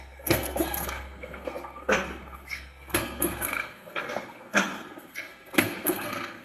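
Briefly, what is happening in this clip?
Automatic welded wire mesh machine running.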